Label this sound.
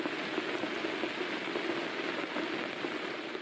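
rain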